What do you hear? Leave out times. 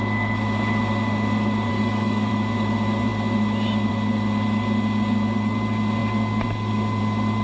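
Wake boat's inboard engine running steadily under way, a continuous deep drone with a thin steady whine above it, over the rush of water churned up behind the boat.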